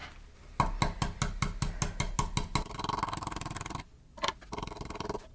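Stencil brush pounced up and down in quick, light taps, about five a second, stippling wood-burning paste through a stencil. The tapping stops about two and a half seconds in and gives way to quieter rustling, with one click near the middle.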